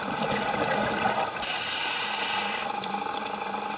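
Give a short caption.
Scuba diver breathing through a regulator underwater.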